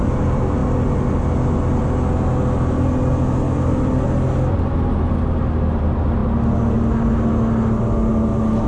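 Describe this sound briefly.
BMW E36 323i's 2.5-litre straight-six engine at full throttle on track, heard from inside the cabin; its note rises and falls with a few short breaks, over steady tyre and wind noise.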